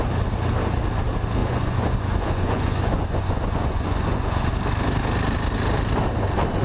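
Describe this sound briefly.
KTM 690 Duke IV's single-cylinder engine running steadily as the bike is ridden, heard through an Akrapovic slip-on exhaust with the catalytic converter bypassed.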